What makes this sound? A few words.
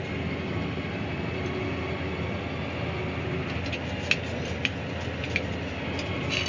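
tractor engine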